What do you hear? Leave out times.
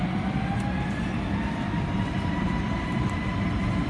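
Airbus A321's IAE V2500 turbofan engines spooling up to takeoff thrust, heard inside the cabin.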